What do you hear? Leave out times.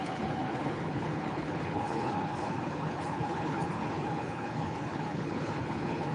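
Interior of an HST (InterCity 125) Mark 3 passenger coach running at speed: a steady rumble of wheels on the rails and running noise.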